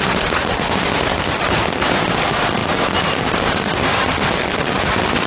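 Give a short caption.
Fireworks display in a full barrage.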